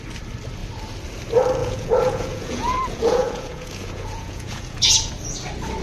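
Short animal calls: three or four brief yelps in the first half, a short rising-and-falling squeak, and a sharp high shriek near the end.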